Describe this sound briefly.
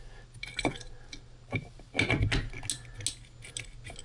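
Scattered light metallic clicks and taps as steel engine parts (gears, a shaft, small pieces) are handled and fitted into a Kawasaki KX250F's aluminium crankcase half, over a faint steady low hum.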